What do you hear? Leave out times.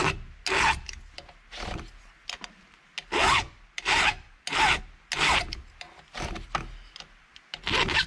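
Flat file rasping over a Stihl chainsaw chain's depth gauges (rakers) through a depth-gauge guide, filing them down; about twenty short strokes in runs of two to four with brief pauses between.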